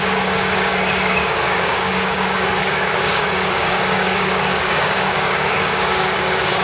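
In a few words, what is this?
crane engine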